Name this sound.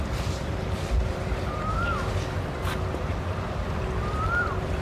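bird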